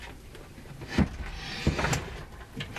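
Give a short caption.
Wooden cabinet of a Philco 48-1826 console radio-phonograph being shoved and turned on a wooden workbench: several rough scraping slides of wood on wood.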